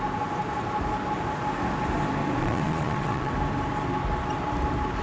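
Steady background hum and hiss with a faint, even high-pitched whine.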